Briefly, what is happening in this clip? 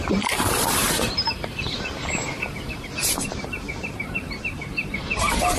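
Spinning reel being cranked to retrieve a lure.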